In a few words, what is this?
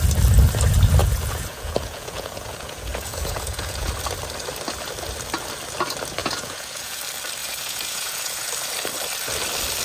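frying pan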